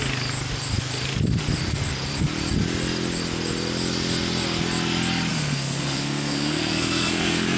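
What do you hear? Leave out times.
Suzuki Eiger 400 ATV's single-cylinder engine running as the quad rides across the field and comes closer.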